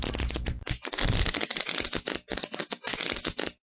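A deck of playing cards being shuffled: a rapid patter of card clicks in a few quick runs, stopping shortly before the end.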